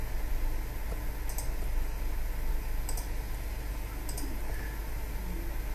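Computer mouse button clicks: three short, light clicks spaced more than a second apart, each heard as a quick double tick of press and release, over a faint steady low hum.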